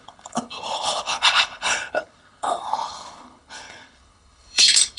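A man gasping and breathing heavily through an open mouth, in hissing, uneven breaths, with a sudden harsh, loud burst of breath near the end.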